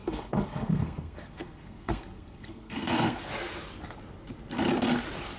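A cardboard box being picked up and handled on a wooden tabletop: a few light knocks and two short rustling scrapes, one about two and a half seconds in and one near the end.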